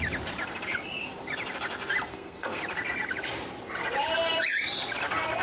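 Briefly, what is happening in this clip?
Cockatiels mating.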